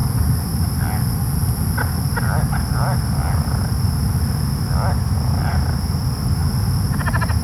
One of my favorite places in Houston. Been coming here since I was a child, doing my best to escape the city; always marveling at the dense blend of natural and urban sounds. Sometimes it sounds like a battle, other times harmonious. I went to this place looking for what I think is the pulse of my city for The Noise Project (way beyond the agreed upon time frame to post submissions!). Note the brown trees. They have all since died and fallen after several years of hard drought. It looks and sounds much different now...
CA-14 omnis (spaced)> Sony PCM D50
Harris County, Texas, United States of America, 22 March 2013